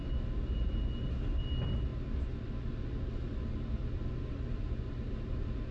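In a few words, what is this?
train doors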